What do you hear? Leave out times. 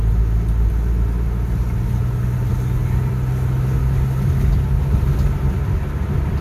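A car driving along city streets.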